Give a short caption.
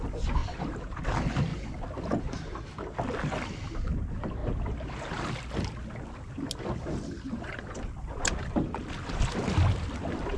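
Wind buffeting the microphone and water lapping against the hull of a small fishing boat at sea.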